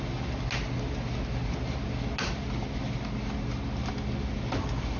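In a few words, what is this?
hand tools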